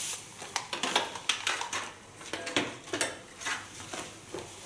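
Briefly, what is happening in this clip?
A corded hot razor and comb drawn through wet hair: a series of short, irregular scraping strokes.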